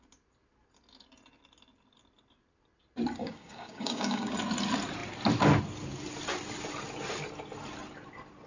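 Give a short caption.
Water running in a Manfield washer-dryer while its fill and drain are tested.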